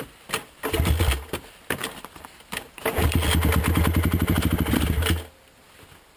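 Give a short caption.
Honda TRX450R quad's single-cylinder four-stroke engine revved in six short bursts of throttle.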